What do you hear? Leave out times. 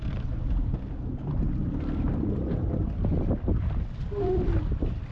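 Wind blowing across the microphone and sea water washing against a small wooden fishing boat at sea, over a low steady rumble, with scattered knocks.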